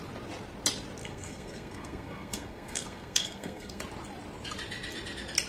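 Eating sounds of rice and fish curry eaten by hand from a steel plate: fingers working wet rice against the plate and chewing, with a few sharp, wet clicks spread through.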